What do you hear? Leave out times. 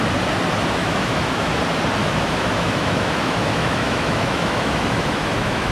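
Creek water rushing steadily over a low dam spillway and between boulders, a constant even wash of sound.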